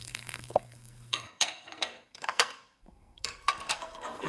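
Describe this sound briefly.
Liquid poured from a porcelain teapot into china teacups, a steady splashing stream.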